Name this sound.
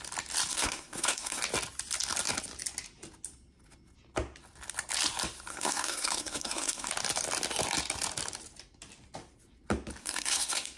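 trading cards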